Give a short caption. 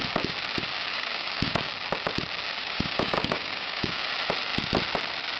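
Fireworks.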